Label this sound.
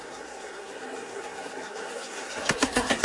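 power hammer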